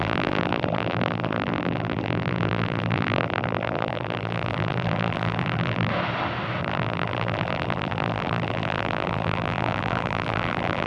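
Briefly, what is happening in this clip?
Boeing 777 jet engines running near idle as the airliner taxis: a steady jet rumble and hiss.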